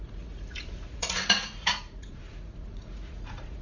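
Kitchen utensils and crockery clattering: a short run of sharp clinks and knocks between one and two seconds in.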